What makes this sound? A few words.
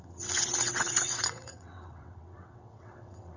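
keys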